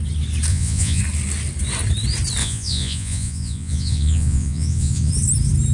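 Birds chirping: a run of short, quick whistled notes starting about one and a half seconds in, over a steady low rumble.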